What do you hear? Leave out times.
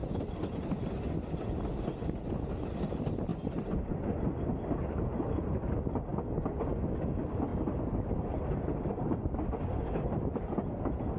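Narrow-gauge steam train running steadily, heard from a moving coach: a continuous rumble of wheels on the rails with faint rail clicks, and wind on the microphone.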